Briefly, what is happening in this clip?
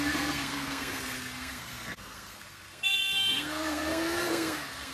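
KTM 250 Duke's single-cylinder engine pulling hard at speed, its pitch climbing and dropping as the rider works the throttle and shifts gears, with wind rushing over the microphone.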